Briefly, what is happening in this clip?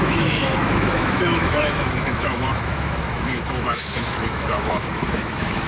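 Street traffic.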